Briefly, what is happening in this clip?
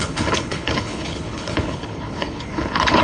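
Socket wrench working the headlight mounting bolts of a Honda CD 70 motorcycle: scattered light metal clicks and clinks of the socket and tool.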